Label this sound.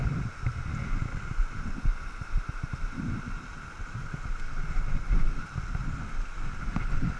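stream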